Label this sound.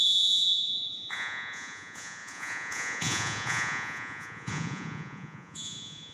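referee whistle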